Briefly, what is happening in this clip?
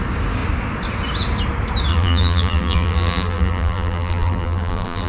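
Outdoor lakeside ambience.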